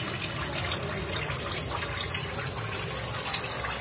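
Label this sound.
draining oil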